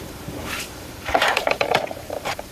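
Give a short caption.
Light handling sounds: a few soft knocks and clicks as sneakers and a cardboard shoebox are moved about.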